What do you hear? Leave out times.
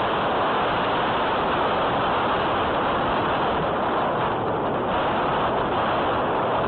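Loud, steady rush of airflow over a camera microphone mounted on a flying RC model plane, an even roar with no clear motor tone.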